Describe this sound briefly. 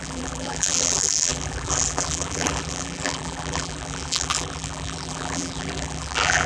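Close-up eating sounds, slurping and chewing instant noodles.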